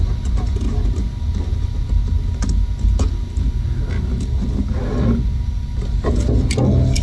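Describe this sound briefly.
Hose clamp crimping pliers squeezing the ear of a clamp on a rubber hose: small metal clicks and handling noises over a steady low hum.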